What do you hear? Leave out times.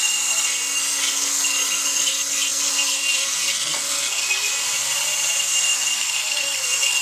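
Joe's 4x4 hobby CNC router carving: the spindle runs with a steady high whine.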